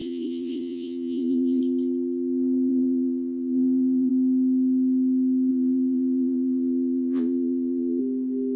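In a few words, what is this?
singing bowl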